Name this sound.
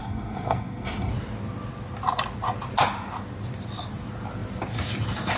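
electrical connector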